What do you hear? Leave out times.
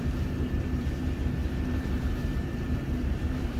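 Steady drone of a boat's engine running at constant speed, with a deep rumble, a hum and a thin high whine that hold unchanged.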